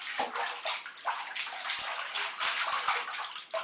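Bathwater splashing and sloshing in a tub in quick, irregular bursts as a small child kicks her legs.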